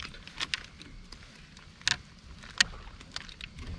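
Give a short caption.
Handling sounds aboard a fishing kayak while a just-landed bowfin is held: about half a dozen scattered sharp clicks and knocks over a faint background hiss.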